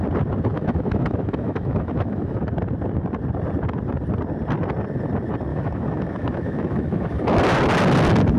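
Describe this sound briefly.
Wind buffeting the microphone of a moving motorcycle, over the steady running of its engine.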